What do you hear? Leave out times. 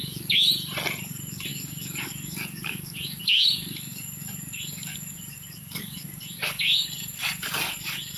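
Riverbank evening wildlife.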